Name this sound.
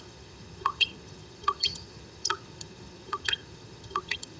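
dripping tap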